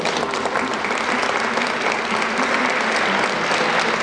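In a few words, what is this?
crowd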